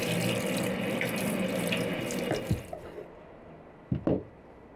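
Tap water running onto peeled onions in a stainless steel sink, cutting off about three seconds in. About a second later come two sharp knocks on a wooden cutting board as an onion is cut with a knife, the second knock louder.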